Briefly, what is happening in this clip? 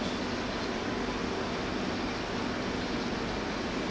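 CNC die-sinking EDM machine running: a steady, even rushing noise with a faint low hum underneath.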